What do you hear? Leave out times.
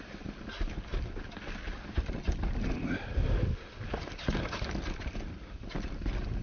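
Mountain bike rolling fast over a rough, rocky forest trail: tyres crunching on dirt and stones, and the frame and chain rattling with a dense run of knocks.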